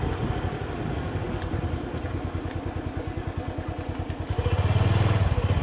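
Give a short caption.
Motorcycle engine running at low speed while ridden along and down a bridge ramp. Its pitch holds steady.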